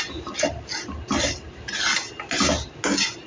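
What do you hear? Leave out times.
Spatula scraping and stirring vermicelli being sautéed in ghee in a non-stick frying pan, in quick irregular strokes.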